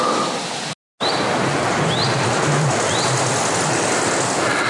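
Forest ambience of a steady wind hiss, with a bird giving short rising chirps roughly once a second. The sound drops out completely for a moment about a second in.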